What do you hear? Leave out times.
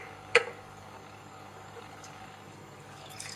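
An alcoholic solution being poured from a bottle into the ground-glass neck of a flask.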